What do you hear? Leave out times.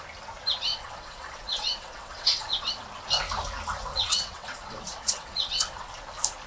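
Anna's hummingbird's wings humming as it hovers at flowers.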